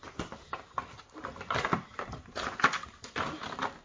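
Toys and packaging being handled on a table: a run of irregular crackles and rustles.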